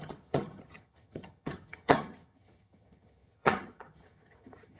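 Plastic cover panels of a Westinghouse inverter generator being pressed and snapped back onto its housing by hand: a string of sharp plastic clicks and knocks, the loudest about two seconds in and another strong one near four seconds.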